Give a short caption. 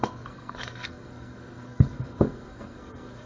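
Clear plastic one-touch card holders being handled on a desk: a sharp click, a short rustle.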